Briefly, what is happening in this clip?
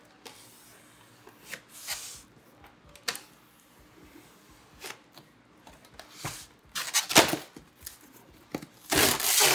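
Packing tape being cut and torn on a styrofoam shipping box, and the foam lid rubbing and scraping as it is worked loose.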